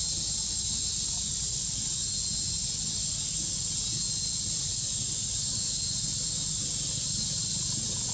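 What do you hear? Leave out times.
Outdoor ambience dominated by a steady, high-pitched drone of insects, over a low rumble.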